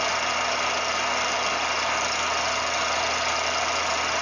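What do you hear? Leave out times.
Steady machine noise: an even whirr with a few constant tones over it.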